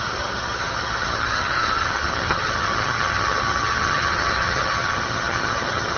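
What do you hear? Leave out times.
CRG rental kart's 270 cc four-stroke engine running at speed, its pitch rising and falling with the throttle through the corners, under a steady hiss.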